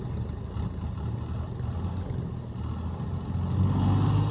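Al-Ghazi tractor's diesel engine running hard under load, getting louder about three and a half seconds in as it revs up.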